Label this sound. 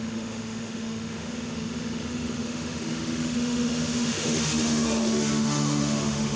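vehicle engine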